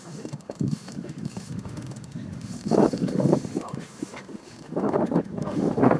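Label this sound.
fishing reel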